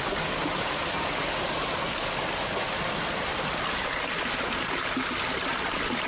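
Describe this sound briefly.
Stream water pouring and splashing steadily into a plastic tub of live crayfish.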